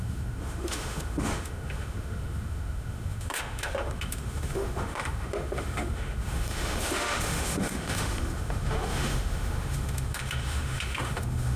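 Socket wrench on a long extension loosening an oil pan bolt: irregular short runs of metallic clicks and taps, over a steady low hum.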